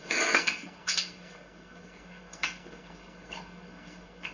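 Close-up eating sounds of two people eating chicken in okra soup with their hands: a noisy burst of chewing and mouth noise in the first second, then a few short, separate clicks, over a faint steady hum.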